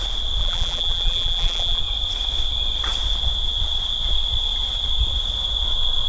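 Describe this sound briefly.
Crickets chirping in a steady, high-pitched night chorus, with an uneven low rumble underneath.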